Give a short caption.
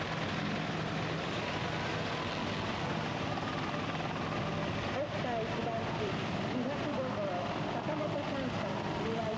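Several military helicopters, including an AH-1 Cobra and OH-6s, flying low past as a steady rotor and turbine drone.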